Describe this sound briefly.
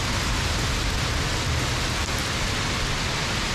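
Rain falling in a steady, continuous hiss.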